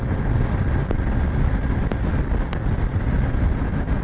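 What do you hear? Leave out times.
Single-cylinder 125 cc motorcycle engine running flat out at top speed in fifth gear, heard from the rider's seat. Heavy wind rush on the microphone runs throughout, with a few faint clicks.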